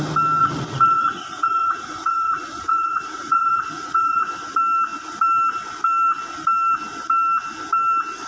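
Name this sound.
excavator alarm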